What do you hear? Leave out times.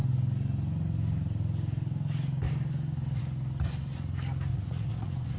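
Two sharp smacks of a volleyball being struck by hand.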